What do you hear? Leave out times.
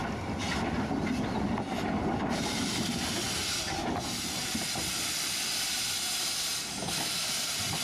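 Steady hiss of escaping steam from the small 0-4-0 saddle tank steam locomotive Dunlop No 6.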